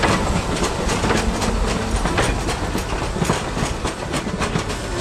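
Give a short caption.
Narrow-gauge 4-4-0 steam locomotive and its wooden coaches rolling slowly along a station platform: a rumble with irregular clacks from the wheels.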